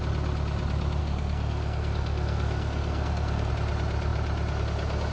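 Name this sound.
loader engine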